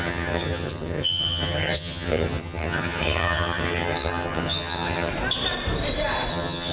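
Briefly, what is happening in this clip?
Basketball game in a gym: a ball bouncing on the hardwood court, sneakers squeaking, and players and spectators calling out, all echoing in the large hall.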